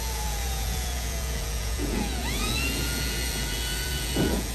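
Cordless drill/driver running a screw into a van's interior ceiling panel: the motor whine falls away, then rises sharply about two and a half seconds in, holds, and stops with a short knock near the end.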